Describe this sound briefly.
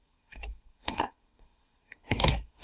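Computer keyboard keys being pressed in about half a dozen short, separate bursts of clicks with quiet gaps between them, as code is copied and edits undone.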